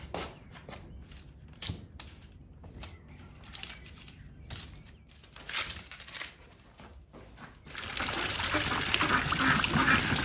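Light scrapes and knocks from handling, spaced out over several seconds. About eight seconds in, water suddenly starts running or pouring steadily and keeps going.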